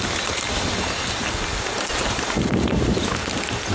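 Low wind rumble on the camcorder microphone, with faint handling clicks and a short louder low sound about two-thirds of the way through.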